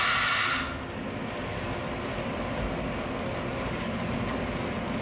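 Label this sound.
bandsaw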